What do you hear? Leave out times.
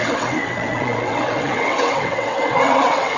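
Vacuum cleaner running on carpet with a thin high whine over its motor noise.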